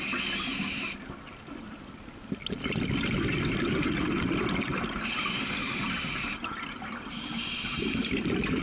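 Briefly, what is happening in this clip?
Scuba diver breathing through a regulator underwater.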